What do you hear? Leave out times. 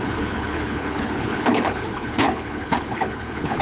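Valtra 8350 tractor's diesel engine running steadily, driving the hydraulics of a Palms 12D forestry crane loading logs.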